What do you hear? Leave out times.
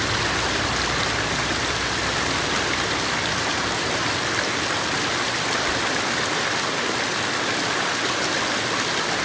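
Shallow forest stream running steadily over a stony, pebbly bed: a constant rush of water.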